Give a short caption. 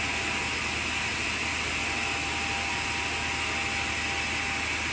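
Vertical band sawmill running steadily, its blade sawing lengthwise through a large log as the log is fed past it, with a steady hiss over the machine's drone.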